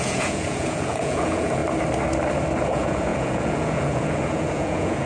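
Blended spice paste poured from a bowl into a stainless steel pot of boiling water, with a brief splash and slosh at the start. The pot then bubbles on the stove with a steady low hiss.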